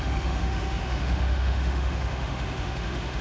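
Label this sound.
diesel locomotive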